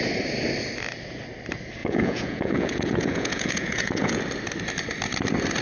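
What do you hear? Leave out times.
Ground fountain fireworks burning with a steady hiss.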